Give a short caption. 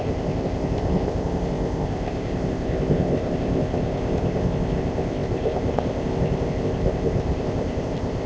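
A 24-volt modified Power Wheels ride-on car driving steadily: a constant rolling rumble from its wheels on the path, with a faint steady whine from its electric drive motors and gearboxes.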